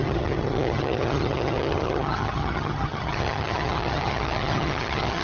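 Steady low rumble and wind rush of a vehicle moving along a road, heard from on board.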